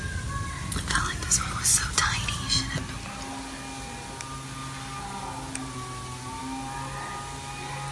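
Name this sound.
person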